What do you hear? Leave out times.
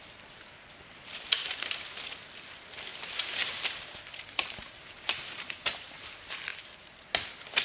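Wood being chopped or cut: about twenty sharp chopping knocks and cracks at uneven intervals.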